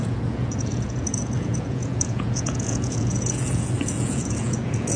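Hands handling fine crochet thread and a small cutting tool close to the microphone, making faint scratching and rustling with a few small clicks, over a steady low hum.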